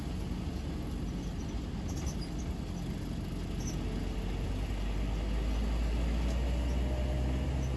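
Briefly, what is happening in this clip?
Steady low engine and road rumble of a moving vehicle.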